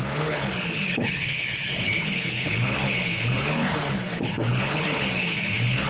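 An engine runs in the background, its pitch rising and falling over and over, under a few sharp metallic clicks from a small hand tool on the pump's impeller and seal parts: one about half a second in and two close together about four seconds in.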